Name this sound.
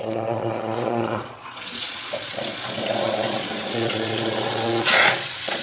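water tap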